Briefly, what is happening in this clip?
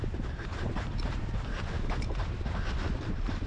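Heavy wind rumble on the microphone as it moves fast over open sand, with scattered knocks and clicks through it.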